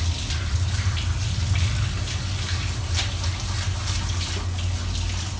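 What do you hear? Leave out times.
Water running from a garden hose and splashing onto a wet dog and the wet paving, a steady rushing with small splashes, over a low steady hum.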